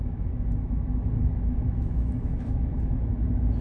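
A car driving, heard from inside the cabin: a steady low rumble of road and engine noise with a faint steady hum.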